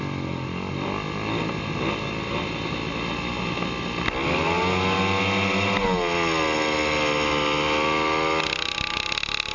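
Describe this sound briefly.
Speedway motorcycle engine from the rider's helmet.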